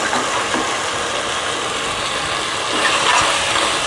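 Tomato masala sizzling in a pressure-cooker pot, with a steady hiss throughout. A steel spoon stirs and scrapes through it, more audibly about three seconds in.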